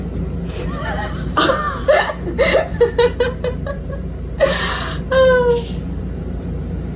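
Women laughing: a quick run of rapid laughs near the middle, a short hissing burst, then a falling, pitched laugh.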